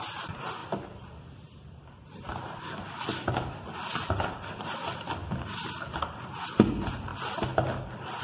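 Hands kneading a soft bread dough in a plastic bowl: repeated squishing, rubbing strokes as the dough is pressed and folded, with a light knock about six and a half seconds in.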